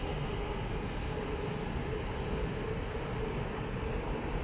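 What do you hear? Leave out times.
Bombardier Movia C951 metro train running through a tunnel, heard from inside the car.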